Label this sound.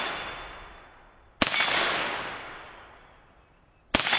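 rifle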